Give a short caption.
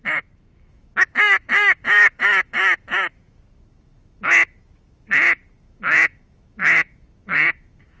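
Wooden Russian Custom Calls duck call blown in quacks, given throat for a slightly raspy tone.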